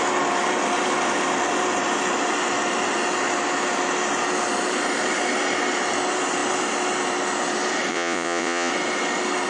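Countertop blender running steadily with a constant motor hum, blending water, raw cashews and seasonings into a smooth cream.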